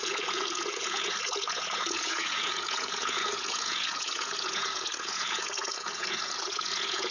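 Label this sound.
pouring water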